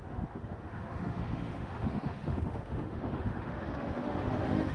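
Wind buffeting the microphone over the rumble of a moving vehicle's engine and road noise, growing gradually louder.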